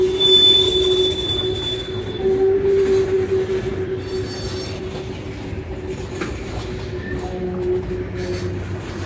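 Freight cars rolling past on steel rails with steady wheel squeal. A brief, higher-pitched squeal rises over it from about half a second to one and a half seconds in.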